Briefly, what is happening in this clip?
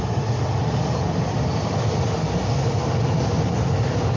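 Steady low rumble of passing road or rail traffic, slowly growing louder.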